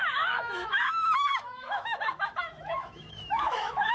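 Several people squealing and laughing in high, overlapping voices, a ticklish reaction to small spa fish sucking at their feet.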